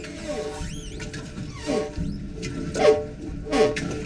...a floating wharf from which a ferry service previously operated...